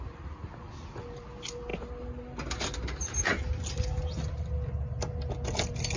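Keys jangling and door hardware clicking as a front door's knob and lock are worked with a key ring in hand, with one sharp, loud click about three seconds in. A low rumble runs underneath.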